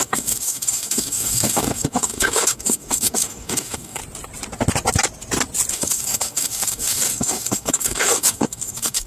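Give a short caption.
Plastic cling wrap crinkling and rustling as portions of ground meat are wrapped by hand, in uneven spells of dense crackling with sharper crackles here and there and short lulls between.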